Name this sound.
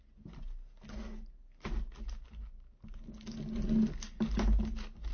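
plastic bag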